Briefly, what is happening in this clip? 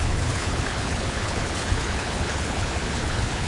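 Steady rain.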